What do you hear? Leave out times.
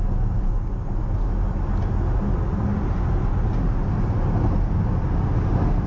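Cabin noise of a Voyah Free electric SUV under hard acceleration at motorway speed, from about 80 to 170 km/h: a steady low rumble of tyre roar and wind, with no combustion engine note.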